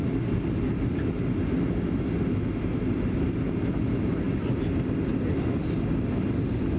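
Steady low cabin roar inside a Ryanair Boeing 737-800 on its landing approach: engine and airflow noise heard from a window seat.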